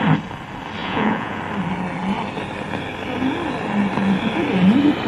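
AM radio reception from the Tivoli Model One BT's speaker while tuning the AM band: a faint broadcast voice under steady static and hiss, with a brief rush of static at the start.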